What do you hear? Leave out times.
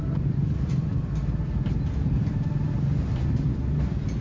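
Steady low rumble of street traffic, with a few faint scattered clicks.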